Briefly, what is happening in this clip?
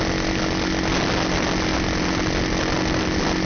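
Motorcycle engine running steadily while riding uphill, its tone rising and falling a little with the throttle, under heavy wind rush on the microphone.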